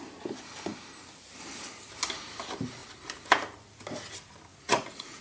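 A handful of faint, sharp clicks and knocks from handling parts during an engine oil refill and dipstick check. The loudest comes a little under three and a half seconds in, and another about four and a half seconds in.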